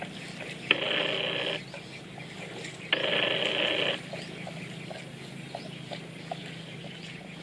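Two harsh animal calls, each about a second long, one about half a second in and one near the middle, each starting and stopping abruptly over a steady low background with faint scattered ticks.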